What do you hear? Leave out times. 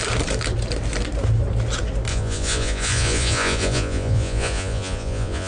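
Foil trading-card pack wrappers crinkling and being torn open by hand, irregular crackles with sharper rips now and then.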